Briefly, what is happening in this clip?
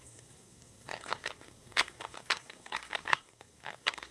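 Plastic Megaminx being twisted by hand: a quick, irregular run of clicks and clacks as its faces are turned through an edge-placing algorithm.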